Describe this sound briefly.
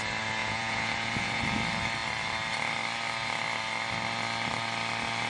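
Backpack brush cutter's small engine running steadily at high speed, its pitch shifting a little a few times.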